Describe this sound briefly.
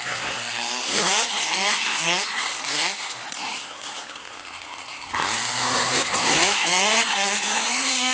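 Small two-stroke 27cc gas engine of a large-scale RC truck revving up and down while driving.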